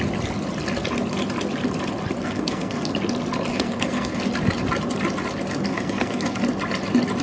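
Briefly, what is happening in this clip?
Water pouring in a steady stream from a large plastic bottle into a big metal pot of milk and rice-flour mixture, splashing into the liquid as the pot fills.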